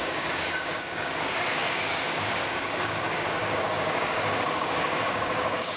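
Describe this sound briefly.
Automatic rebar processing line running: steel bars clattering and rattling on the powered roller and chain conveyors.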